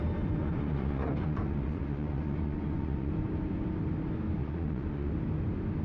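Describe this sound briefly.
JR 201 series chopper-controlled electric train running, heard from inside the car: a steady rumble of wheels and motors with a faint steady tone.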